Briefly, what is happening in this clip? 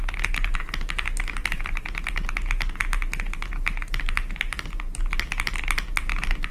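Continuous fast typing on an Akko ACR Pro Alice Plus keyboard fitted with lubed, filmed Gazzew Boba Linear Thock switches, with an aluminium plate and tempest tape mod: a dense, unbroken run of keystroke clacks.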